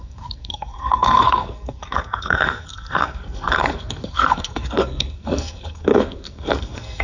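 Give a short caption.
Close-miked chewing and crunching of a thick clay-and-chalk paste.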